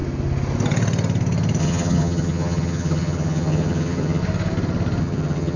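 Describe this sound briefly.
An engine running steadily, its revs rising and falling repeatedly.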